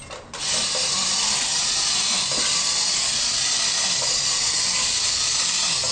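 Tin toy robot's mechanism running after being set going, a steady, even hiss that starts abruptly about half a second in.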